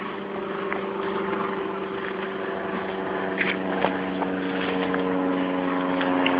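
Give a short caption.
A distant engine passing by.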